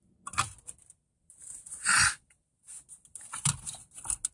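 Scattered rustles and small knocks from handling a metal double-DIN car stereo chassis and its wiring at the dash opening, with a louder rustle about two seconds in.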